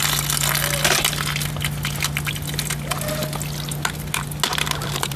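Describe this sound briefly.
Water sloshing and pouring in the housing bowl of a cartridge water filter as the bowl is unscrewed and the dirty paper cartridge is taken out, with scattered clicks and knocks of the plastic parts.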